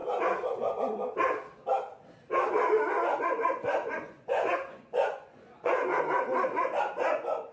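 Rajapalayam dog barking at an intruder in repeated bursts, in long rapid flurries mixed with single barks. This is guard barking, a warning to a stranger trying to get in.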